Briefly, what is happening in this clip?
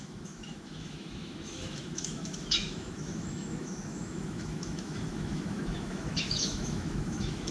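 A few short, sharp calls of brown-eared bulbuls over a loud, steady low rumble.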